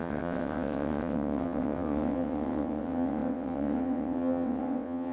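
Fukuoka City Subway train running through a tunnel, heard from inside the car: a loud, steady rumble.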